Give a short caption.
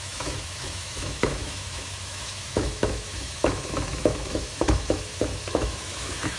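Cauliflower and potato frying in oil in a metal pot with a steady sizzle, while a wooden spatula stirs and scrapes them, knocking against the pot. The knocks come scattered.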